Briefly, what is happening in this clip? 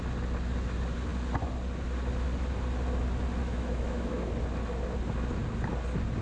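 Off-road vehicle driving along a snowy track: engine running steadily, with heavy wind rumble on the microphone.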